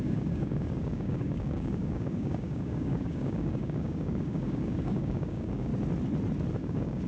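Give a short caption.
Airliner cabin noise: a steady low rumble of engines and airframe heard from inside the plane as it moves on the ground.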